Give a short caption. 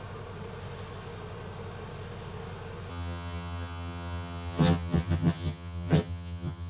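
Steady hum and rumble of a bus in motion, heard from inside.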